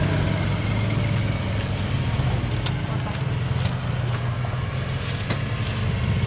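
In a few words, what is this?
engine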